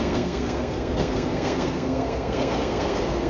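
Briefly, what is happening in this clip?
A Sotetsu electric commuter train runs past the station.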